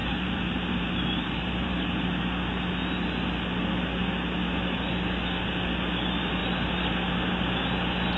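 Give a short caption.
Steady background hiss with a constant low hum, the ambient sound picked up by an outdoor eagle nest-cam microphone; no distinct events stand out.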